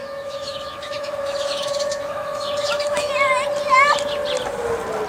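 An outdoor siren holding one steady pitch for several seconds, then winding down with its pitch falling near the end.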